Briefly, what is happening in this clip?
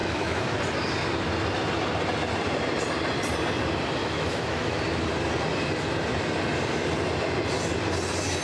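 Double-stack intermodal freight train's loaded well cars rolling past close by: a steady loud rumble and clatter of steel wheels on rail.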